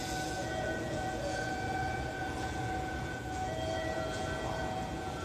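Electric train standing in the station, its equipment giving a steady electric whine in two tones over a low hum. Shorter, higher whining tones come and go.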